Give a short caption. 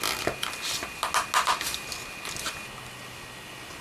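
Hands handling a stitched leather pouch with metal snap fasteners: scattered rustles, taps and clicks of leather and hardware.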